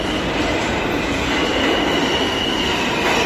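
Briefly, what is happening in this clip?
An R160 subway train approaches through the tunnel and pulls into an underground station with a steady heavy rumble.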